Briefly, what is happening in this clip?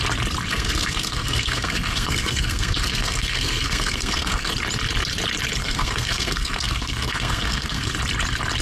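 Water of a small garden stream running and trickling steadily, with a low steady hum underneath.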